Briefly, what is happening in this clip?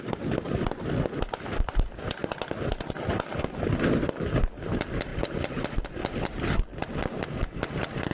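Sustained blank gunfire from a WWII battle reenactment: a dense, rapid string of cracks and pops, with a few louder bangs mixed in.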